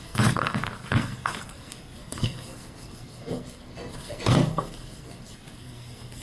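Handling knocks on a tabletop: a quick cluster of taps near the start, a few single knocks, and one louder thud about four and a half seconds in, as a plastic hot glue gun is picked up and set back down while ornaments are pressed onto a tinsel wreath.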